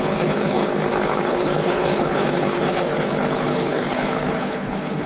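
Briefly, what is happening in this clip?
Radio-control Nieuport 28 model airplane's engine and propeller droning steadily in flight, stuck at a fixed part throttle just high enough to fly after throttle control was lost.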